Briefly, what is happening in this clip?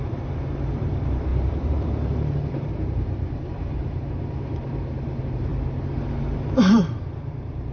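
Semi truck's diesel engine running steadily at low revs, a continuous low rumble heard from inside the cab.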